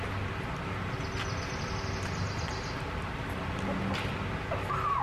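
A two-week-old Labrador puppy nursing from a milk bottle: faint sucking clicks over a steady low hum, then a brief high whimper near the end.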